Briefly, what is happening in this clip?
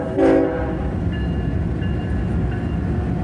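Multi-tone air horn of a BNSF freight train's lead diesel locomotive.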